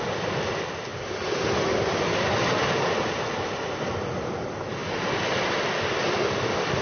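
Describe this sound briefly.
Small Mediterranean waves breaking and washing up a sand-and-pebble shore.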